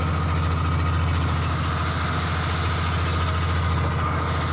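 Outrigger fishing boat's engine running steadily under way: a loud, even drone that holds one pitch throughout.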